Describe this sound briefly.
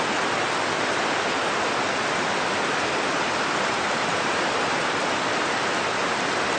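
Steady rain falling on rainforest foliage: an even, unbroken hiss with no let-up.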